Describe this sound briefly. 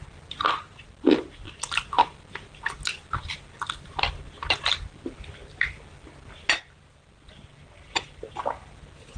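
Close-miked biting and crunching of slate pencil sticks.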